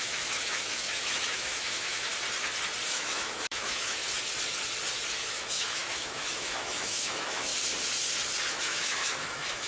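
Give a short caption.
High-velocity dog dryer blowing through its hose: a loud, steady rush of air as the nozzle is worked close against a damp dog coat.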